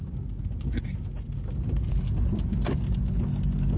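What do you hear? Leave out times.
A low, steady motor-like rumble and hum, with a few faint clicks scattered through it.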